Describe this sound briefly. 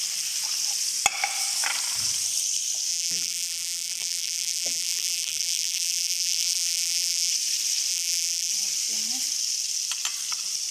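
Bone-in meat pieces sizzling steadily as they fry in hot oil in a nonstick frying pan, with a spoon stirring and turning them.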